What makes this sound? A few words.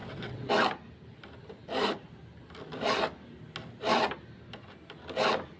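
saw file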